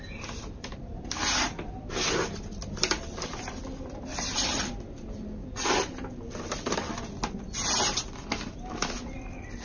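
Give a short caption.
A freshly sharpened knife blade of bearing steel slicing through a sheet of paper as a sharpness test.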